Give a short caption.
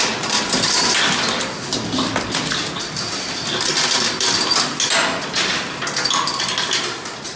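Irregular clanking and knocking as a bull tethered by a chain in its stall struggles and shifts about, over the steady hiss of a sprayer wand.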